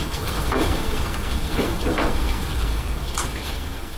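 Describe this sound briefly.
Rain falling steadily with water dripping and splashing off a roof edge: a constant hiss with scattered sharp drop hits.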